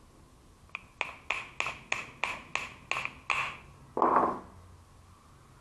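Small hammer tapping on a metal door-lock part from an early Toyota Land Cruiser: about nine quick ringing taps at roughly three a second, then one heavier, lower-ringing blow.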